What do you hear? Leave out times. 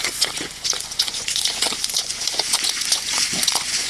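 Red deer moving through a mud wallow: irregular short splashes and squelches of hooves in wet mud, coming and going in busier and quieter spells.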